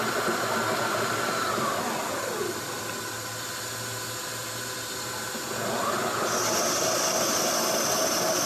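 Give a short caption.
Metal lathe cutting a screw thread on a steel hydraulic cylinder rod in repeated passes.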